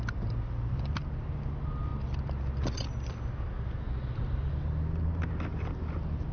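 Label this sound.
metal gear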